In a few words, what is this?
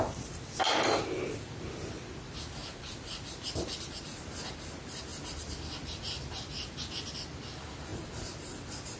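blending stump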